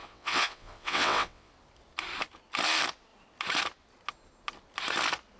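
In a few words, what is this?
digging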